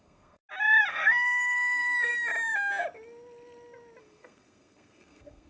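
Rooster crowing once, a loud cock-a-doodle-doo starting about half a second in and lasting a couple of seconds. It ends in a fainter, lower drawn-out note.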